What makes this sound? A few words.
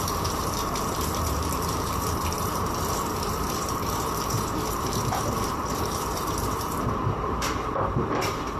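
kitchen faucet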